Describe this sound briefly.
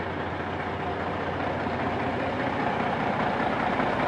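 Freshly rebuilt Cummins N14 Select Plus inline-six diesel running at a steady idle on its first run after the engine repair, heard close at the open engine compartment.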